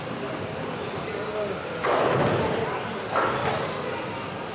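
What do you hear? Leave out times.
Several RC touring cars racing, their motors whining high and overlapping, the pitch rising and falling as they accelerate and brake.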